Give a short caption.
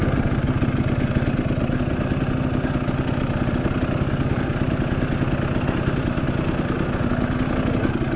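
Husqvarna enduro dirt bike engine running steadily under way on a trail. Later on the pitch rises and falls in several quick revs as the throttle is blipped and chopped.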